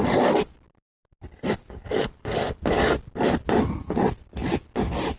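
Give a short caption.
Palette knife scraping and dabbing oil paint onto a canvas, faint, in quick repeated short strokes.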